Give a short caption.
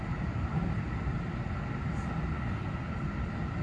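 Running noise of a JR Central 313 series electric train at speed, heard from inside the driver's cab: a steady rumble of wheels on rail with a faint steady whine over it.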